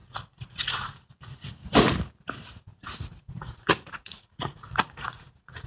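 Footsteps crunching over dry leaves and gravel, an uneven step about twice a second, with one louder crunch about one and a half seconds in.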